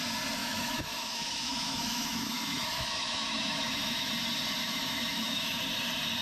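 Wet/dry shop vacuum running steadily, its corrugated hose held to openings in a boat's fibreglass anchor locker, drawing air and water out of the gap. There is a steady motor whine over rushing air, with one light knock about a second in.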